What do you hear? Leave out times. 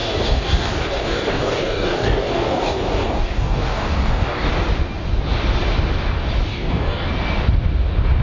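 Large airplane's engines running with a steady rumble and a high whine.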